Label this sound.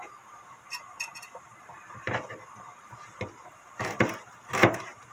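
kitchen utensils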